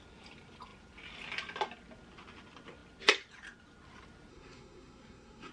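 A drink sipped through a straw from a tumbler, with a soft slurp early on and one sharp click a little over three seconds in.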